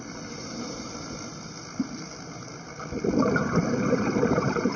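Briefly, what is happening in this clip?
Scuba diver breathing through a regulator underwater: a short hiss on each inhale.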